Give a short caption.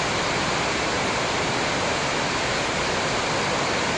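Steady, even rushing noise with no distinct hits or voices standing out from it.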